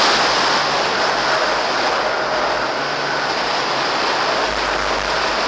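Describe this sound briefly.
Loud rush of wind and road noise from a Mazda Miata being driven fast on a track.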